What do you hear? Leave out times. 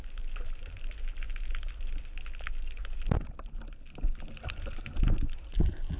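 Underwater sound picked up through an action camera's waterproof housing.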